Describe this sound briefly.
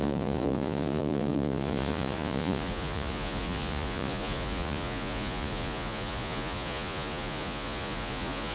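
Heavy rain falling steadily through a thunderstorm, with two long rolls of deep thunder.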